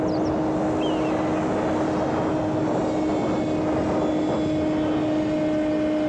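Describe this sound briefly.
Homemade electric RC airplane's motor and propeller running at a steady throttle in flight: a constant drone over a rush of air.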